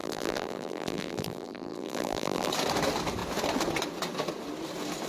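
Domestic pigeons in a loft fluttering their wings and shuffling on a wooden shelf as they are handled, with a louder burst of flapping about halfway through and some low cooing.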